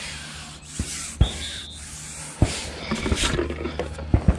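A handful of light knocks and clicks with some rubbing, over a faint low steady hum: close handling noise.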